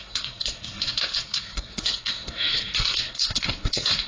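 Typing on a computer keyboard: irregular keystrokes in quick runs as a line of code is entered.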